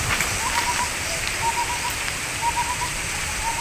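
Outdoor ambience: a steady noisy hiss with low rumbling on the microphone, and a bird's short notes repeating several times in the background.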